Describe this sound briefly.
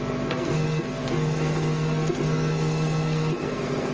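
Steady electric hum of a mobile grooming van's equipment. A water pump's deeper drone cuts in while the bath sprayer is running and cuts out when it stops, several times.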